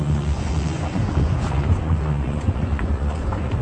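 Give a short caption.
Steady low rumble of a car moving slowly, with wind buffeting the microphone and a few faint ticks.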